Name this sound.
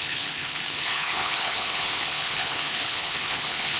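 frying chicken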